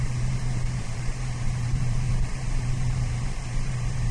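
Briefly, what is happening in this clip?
Cabin noise of a Beechcraft Baron G58 in flight: its two piston engines and propellers drone steadily as a low hum under a hiss.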